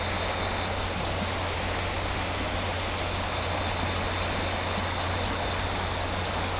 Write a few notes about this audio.
The sound of water, Cicadas sound, The weather is very hot